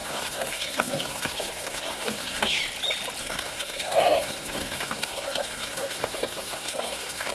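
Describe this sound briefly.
Steady trickle of running water, with a few faint short sounds over it.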